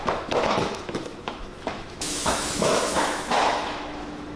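A quick, irregular run of thumps and taps, like hurried footsteps on a tile floor, with a hiss over them from about two seconds in. A faint steady hum starts about halfway and carries on.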